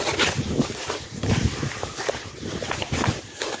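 Footsteps on dry, dormant grass turf: a run of soft, irregular steps with a few light clicks.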